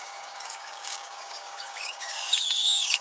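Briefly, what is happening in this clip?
Cordless drill driving screws into a plywood cabinet panel.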